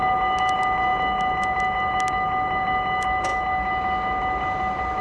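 NS VIRM double-deck electric intercity train approaching: a steady high-pitched whine of several tones held at constant pitch, with scattered light clicks.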